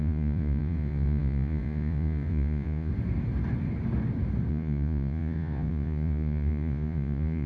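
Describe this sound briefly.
Steady low rumble of a Hikari Shinkansen train running at speed, heard inside the passenger cabin.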